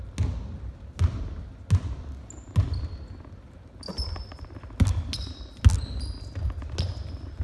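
Basketball dribbled on a wooden gym floor, bouncing about once every second, each bounce ringing in the hall. From about three and a half seconds in, short high squeaks of sneakers on the court join the bouncing.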